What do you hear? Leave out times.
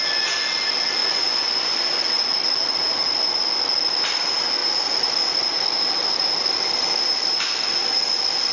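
YFML-720 hydraulic laminating machine running, its rollers turning with a steady mechanical whir and a high, constant whine.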